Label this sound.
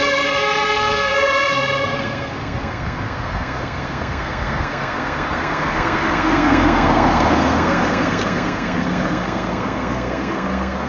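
siren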